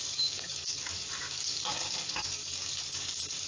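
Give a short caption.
Cheese gyoza sizzling in a non-stick frying pan, frying in the oil now that the steaming water has evaporated. Over the steady sizzle come about ten sharp clicks and taps of tongs against the pan as the dumplings are lifted out.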